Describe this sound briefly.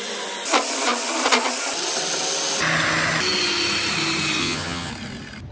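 Wooden wheel blank spinning on a homemade drill-driven lathe while a hand chisel cuts into it, heard in short clips that change abruptly.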